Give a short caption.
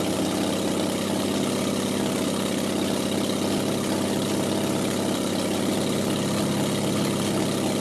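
Jaguar 2.4 L XK twin-cam straight-six on a test stand, starting up after a top-end rebuild.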